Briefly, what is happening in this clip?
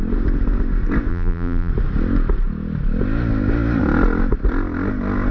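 Dirt bike engine revving up and down continuously as the bike is ridden hard through a wooded trail.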